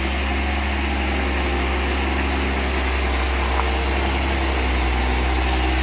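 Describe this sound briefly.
Hino 500 Ranger truck's diesel engine running steadily at low revs as it pulls slowly up a steep hairpin.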